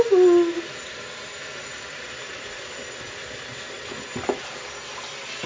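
Bathroom sink tap running, water pouring into the basin as a hand rubs the glitter and slime out of it. Early on a brief vocal sound from the person rinsing rises over the water, the loudest moment, and a small click comes near the end.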